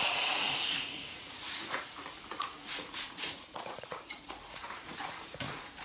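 Ironing clothes: a hiss about a second long near the start, then fabric rustling and light knocks of the iron against the cloth and ironing board.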